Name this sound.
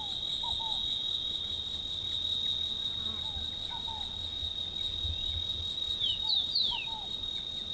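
cicada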